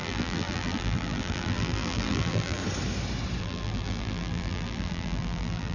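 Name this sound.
vehicle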